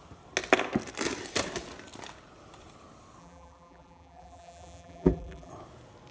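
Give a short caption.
Plastic shrink-wrap being torn and peeled off a cardboard product box, in two bursts of crinkling and crackling.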